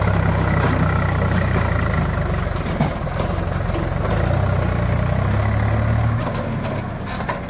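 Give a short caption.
Swaraj 744 XM tractor's three-cylinder diesel engine running under load as it pulls a fully loaded soil trolley over rough dirt.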